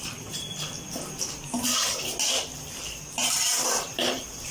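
Perforated metal spatula scraping and stirring thick masala against the sides of a metal kadai: a few short scrapes around two seconds in, and a longer run of scrapes and a sharp clink near the end.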